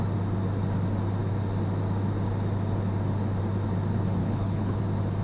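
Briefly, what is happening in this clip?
Steady low hum over faint background hiss, unchanging throughout.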